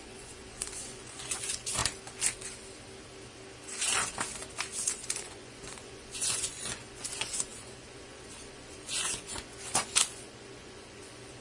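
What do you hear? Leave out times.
Pages of a large hardcover book being turned by hand one after another.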